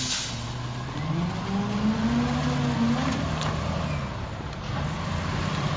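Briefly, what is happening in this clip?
Freightliner M2 106 rear-loader garbage truck's diesel engine revving up and easing off as the truck moves between stops, with air-brake hisses.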